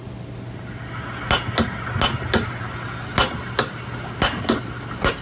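Gas canister stove with its valve opened: gas hissing steadily from the burner, starting about half a second in, while the igniter clicks about nine times without the flame catching.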